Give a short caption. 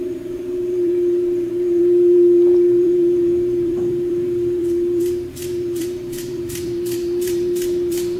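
A crystal singing bowl sounding one steady pure tone that swells and dips in slow waves.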